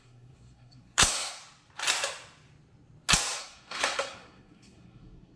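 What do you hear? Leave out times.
The bolt of a Browning BAR Mark 3 semi-automatic .308 rifle is worked back and forth by hand: three sharp metallic clacks.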